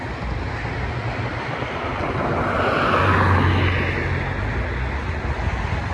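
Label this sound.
fire truck siren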